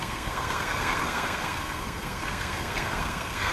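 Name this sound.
surf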